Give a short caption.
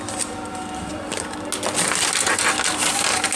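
Thin plastic packaging bag holding drone propellers crinkling and crackling as hands handle it and pull it open.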